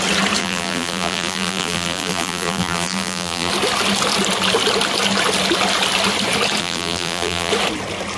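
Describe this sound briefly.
Shallow mountain stream trickling and splashing steadily, a dense patter of small water sounds.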